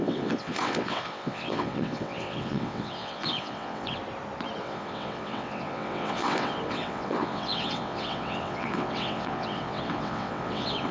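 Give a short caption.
Tennis ball hit with a racket and bouncing on a hard court: a few sharp, separate strikes.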